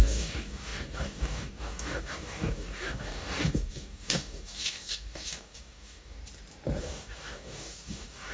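Cloth being rubbed over a leather car seat to wipe off the cleaner: irregular rubbing and rustling strokes. A few knocks from the hand handling the seat, the loudest just after the start.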